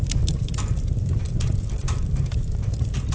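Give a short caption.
Wood fire crackling: a steady low rumble of burning logs with irregular sharp pops and snaps, a few of them louder than the rest.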